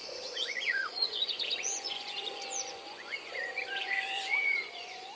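Several birds chirping and whistling over a steady high insect buzz, starting abruptly just after the start. Three long, low whistles each rise sharply at the end.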